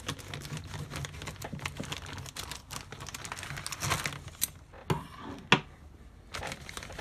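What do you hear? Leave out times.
Clear plastic packaging of a model-kit part crinkling and rustling as it is handled and opened.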